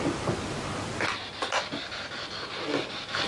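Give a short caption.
Radio static from a spirit box: scattered clicks and choppy bursts of noise.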